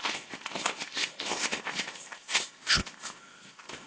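Thin plastic bags and tackle packaging rustling and crinkling as they are handled. It is a run of small crackles and clicks, with a louder tap about two and a half seconds in.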